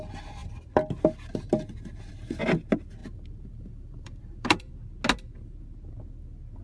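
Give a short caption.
Mercedes-Benz GLE450 AMG Coupe centre-console storage compartment being handled: a run of clicks, knocks and rubbing of hard trim.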